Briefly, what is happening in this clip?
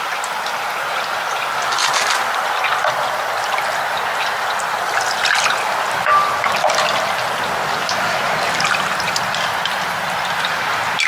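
A metal ladle clinks against cooking pots in several short clusters, a few strikes ringing briefly. Under the clinks runs a steady hiss, like liquid pouring or simmering.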